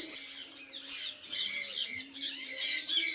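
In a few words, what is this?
bird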